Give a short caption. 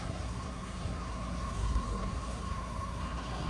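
Off-road SUV engine running at low revs as it crawls over rocks.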